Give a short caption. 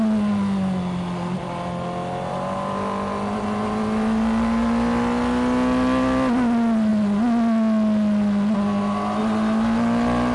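Onboard sound of a Formula Two single-seater's engine at racing speed, mostly holding steady high revs.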